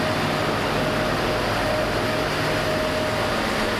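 ZDM3 narrow-gauge diesel locomotive passing close by as it pulls its train out of the station. Its engine runs with a steady low drone and a steady whining tone over it.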